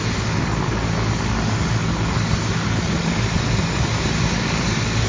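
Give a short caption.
Air-rescue helicopter running on the ground before take-off.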